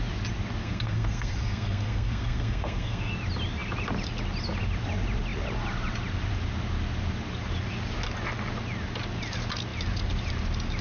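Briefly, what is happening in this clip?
Scattered small clicks and rattles from a nylon safety strap and its metal clip being handled and fastened around an e-bike's rear frame, over a steady low background rumble with a few faint bird chirps.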